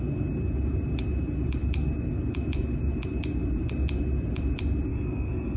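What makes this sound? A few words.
Geiger counter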